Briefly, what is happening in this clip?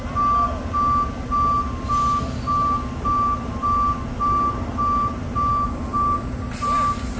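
A heavy diesel truck engine running steadily.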